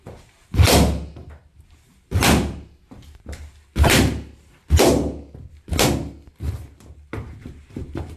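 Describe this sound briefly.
Latex balloons bursting one after another under the studs of football boots.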